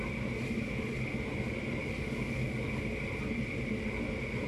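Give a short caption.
Steady roar and hum of a commercial gas wok station, with a constant high whine on top.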